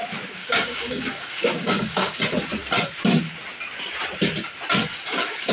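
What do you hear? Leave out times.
Dishes clattering: ceramic plates and bowls knocking and clinking together as they are handled and stacked into a plastic dish rack, about a dozen sharp knocks at uneven intervals.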